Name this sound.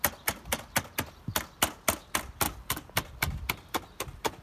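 roofing tool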